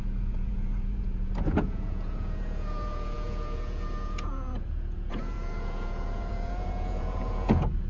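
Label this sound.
moonroof motor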